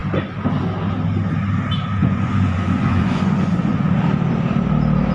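Motor vehicle engine running steadily with a low hum, its pitch shifting slightly about five seconds in.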